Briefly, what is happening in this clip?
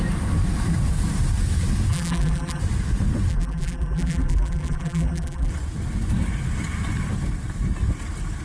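A vehicle fording a river: a steady low engine rumble under an even rushing hiss of water.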